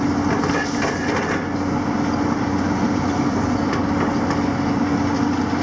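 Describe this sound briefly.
Hydraulic demolition excavators, a JCB and a Hitachi 250, running steadily with a constant droning hum from engine and hydraulics, over a continual clatter and crunch of concrete and metal rubble being worked by their grabs.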